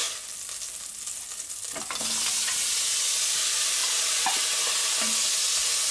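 Hot fat frying in an enamelled cast-iron Dutch oven. The sizzling is quieter for the first two seconds, then rises sharply as porcini mushrooms are tipped into the pot and stays loud. A utensil scrapes and stirs in the pot a few times.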